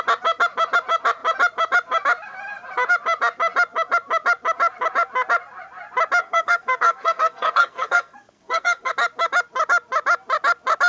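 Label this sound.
goose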